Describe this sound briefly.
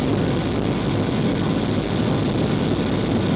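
Steady cabin noise of a Boeing 737 jetliner on its landing approach: jet engines and rushing airflow at an even level, with a faint high whine over it.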